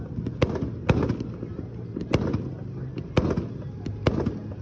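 Aerial fireworks going off in a distant display: about ten sharp bangs at uneven intervals, some in quick pairs.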